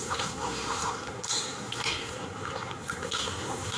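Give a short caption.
A man biting and chewing steamed paneer momos dipped in spicy red chutney, with many short mouth clicks coming at irregular intervals. A faint steady low hum runs underneath.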